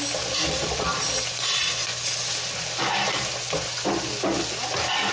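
Minced garlic and ginger sizzling in hot oil in a frying pan, with short sharp crackles that come more often in the second half.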